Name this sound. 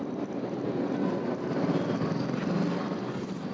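car horn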